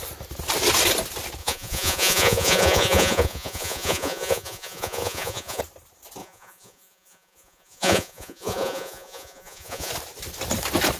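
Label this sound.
footsteps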